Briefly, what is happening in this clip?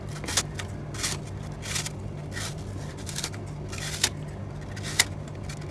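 Kitchen scissors snipping through apple, cutting it into chunks: a long run of short, crisp snips at an uneven pace, with small pauses between cuts.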